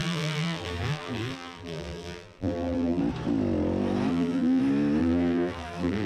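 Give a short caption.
Enduro dirt bike engine heard from the rider's helmet camera, revving up and down with the throttle as the bike climbs and picks its way through woods. It comes in several cut-together stretches after a short, quieter intro sting.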